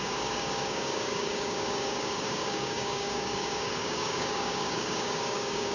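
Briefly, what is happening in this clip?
CNC milling machine's end mill cutting a pocket in a metal block under flood coolant, on a traditional 2.5D racetrack pocketing toolpath. Steady cutting whine over a constant hiss of coolant spray and chips.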